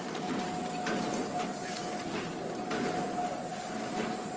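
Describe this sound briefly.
Paper bowl forming machine running at speed: a fast, even rhythm of mechanical clacks and knocks over a steady whine at one pitch.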